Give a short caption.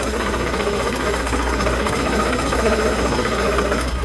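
Yanmar single-cylinder air-cooled diesel engine on a concrete cutter running steadily during an engine test just after being started.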